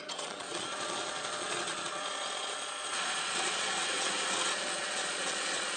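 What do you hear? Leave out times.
Electric hand mixer whirring steadily as its beaters whip egg whites in a glass bowl.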